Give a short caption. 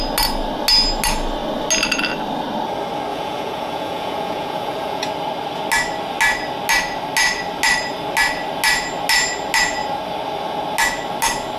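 Hand hammer striking a red-hot 15 mm O1 tool-steel bar on an anvil, forging a lathe hook.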